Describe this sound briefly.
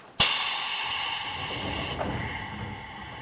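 A Seibu 3000 series electric train's pneumatic air system at a station stop.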